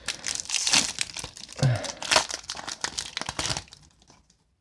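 Foil Yu-Gi-Oh booster-pack wrapper being torn open and crinkled by hand, a rapid run of crackling that stops about four seconds in.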